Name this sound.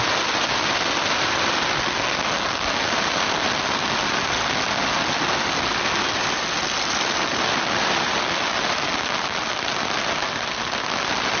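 rain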